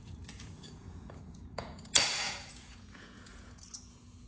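Knapping strikes on heat-treated chert while cleaning up the edge of a large biface: a few faint clicks, then one sharp, glassy strike a little over two seconds in that rings out over most of a second, and one more small tick near the end.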